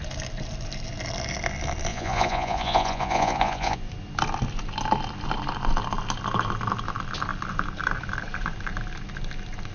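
Water poured from a kettle into a French press, the filling note rising steadily in pitch as the jug fills. It breaks off briefly about halfway, then carries on at a higher pitch and keeps rising.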